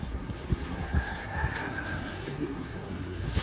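A bird call, held for about a second near the middle, over low knocks and a steady low hum.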